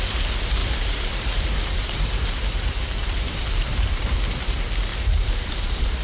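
Steady rushing noise: a hiss with a low rumble underneath.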